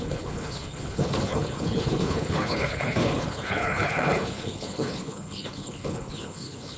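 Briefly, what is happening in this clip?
Dorset sheep bleating now and then.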